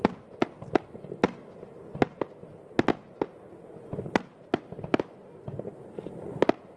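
Aerial fireworks shells bursting in quick succession: an irregular series of sharp bangs, about two a second, over a low rumble.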